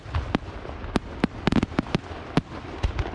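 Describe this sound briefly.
Aerial firework shells bursting in a dense, unbroken barrage.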